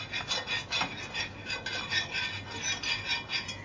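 Base of a small steel cup scraping round and round on an iron tawa, spreading oil over the hot griddle in quick regular strokes, about four or five a second, which stop near the end.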